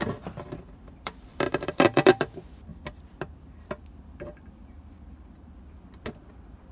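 Handling duct tape on a glass or plastic sheet: scattered light clicks and taps of fingers on the sheet, with a dense crackling burst about two seconds in as a strip of the tape is worked loose.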